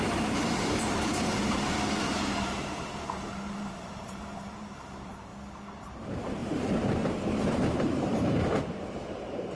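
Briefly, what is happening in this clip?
CP Class 3400 electric multiple unit running through the station.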